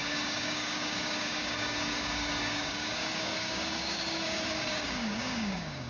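Ninja blender motor running at full speed, blending leafy greens into a smooth green smoothie. About five seconds in it is switched off and winds down, its pitch falling.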